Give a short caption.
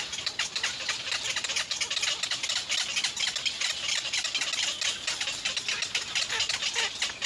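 Little egret chicks making rapid clicking begging calls in the nest.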